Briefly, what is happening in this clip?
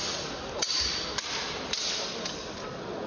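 Steel longswords clashing against each other and against plate armour.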